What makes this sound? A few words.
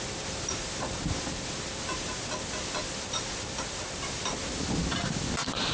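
whisk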